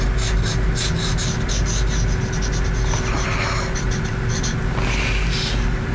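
Graphite pencil scratching across sketchbook paper in quick, short hatching strokes, then a brief softer rustle near the end.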